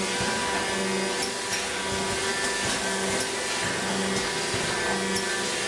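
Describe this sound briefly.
Meurer automatic tray packer running empty on a dry cycle: a steady mechanical whir and hum from its motors and conveyor drives, with faint clicks from the moving parts.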